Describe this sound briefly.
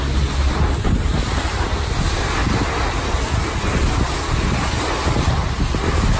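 Wind buffeting the microphone of a camera carried by a snowboarder riding downhill, over the hiss of the board sliding on packed snow.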